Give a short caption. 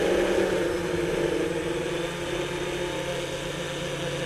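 Electric motors and propellers of a multirotor drone, heard from the camera on board.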